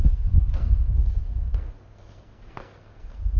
Salisbury, UK - 040 In the cloister
9 February